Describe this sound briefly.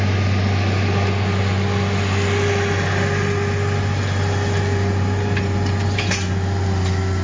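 New Holland T6.130 tractor's diesel engine running steadily under load as it pulls a 24-disc offset disc harrow through the field.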